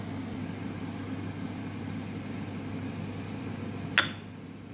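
Sweet and sour sauce, thickened with cornstarch, simmering in a frying pan over a gas burner while it is stirred with a wooden spatula: a steady low rushing noise. One sharp clink rings out about four seconds in.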